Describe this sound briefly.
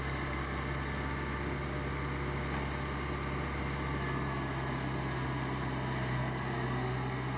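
Kubota DC70 Plus combine harvester's diesel engine running steadily, a constant low drone.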